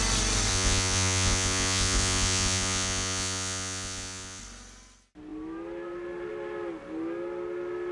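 A saw rasping through foam for a moment, then a loud steady hiss of steam over a low rumble that fades away. After a sudden cut, a steam locomotive whistle blows a long multi-tone note, dipping briefly in pitch about two-thirds of the way through.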